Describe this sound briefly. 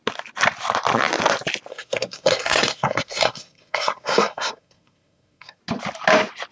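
A sealed trading card box being torn and opened by hand: irregular bursts of tearing and crinkling packaging.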